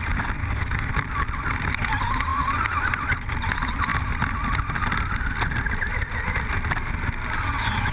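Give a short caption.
Onboard sound of a Traxxas Rustler VXL's brushless electric motor and drivetrain whining, rising and falling in pitch with speed, over a steady rumble of tyres and wind as the truck runs across grass and dirt.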